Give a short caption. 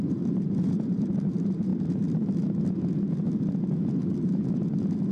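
Steady airliner cabin noise, the drone of engines and airflow heard from inside the passenger cabin, unchanging throughout.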